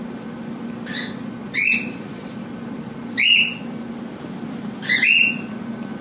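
Small dog yipping and whimpering in its sleep: about five short, high-pitched squeaky yips, each bending slightly upward, spaced a second or so apart, the first one faint.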